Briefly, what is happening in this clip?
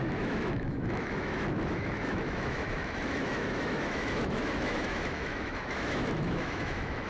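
Wind rushing hard over the microphone of a keychain camera carried on a flying RC sailplane: a loud, steady rush with a faint high tone running through it.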